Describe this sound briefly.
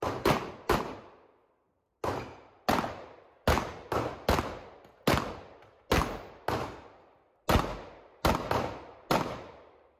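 Glock 17 9 mm pistol firing in quick pairs and short strings, each shot with a short echoing tail.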